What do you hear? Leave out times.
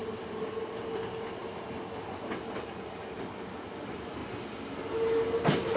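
Hankyu 8000 series electric train approaching.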